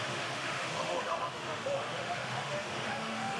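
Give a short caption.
A pack of F1 stock cars running their V8 engines together as they roll round in formation for a restart, with a voice talking over them the whole time.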